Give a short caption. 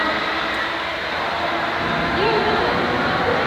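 Large swinging pendulum ride in motion, a steady mechanical rumble mixed with the voices of the people around it.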